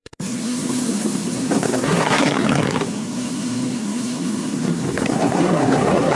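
Motorboat engine running steadily at speed, a low even hum under the rush of water from the wake. Gusts of wind buffet the microphone, drowning the hum for about a second near the middle and again toward the end.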